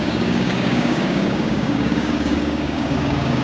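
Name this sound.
traffic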